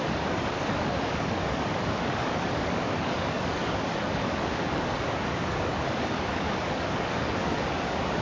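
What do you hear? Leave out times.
The Deschutes River in spring flood rushing over rapids: a loud, steady rush of whitewater.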